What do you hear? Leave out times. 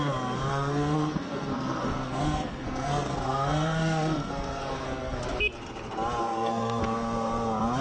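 Sur-Ron electric dirt bike's motor and drivetrain whining under way, the pitch rising and falling over and over as the throttle is opened and closed, over rushing wind and track noise.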